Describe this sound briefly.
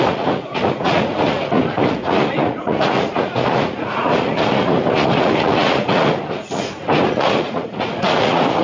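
Repeated thuds and slams of wrestlers hitting the ring mat and each other, over crowd shouting and chatter.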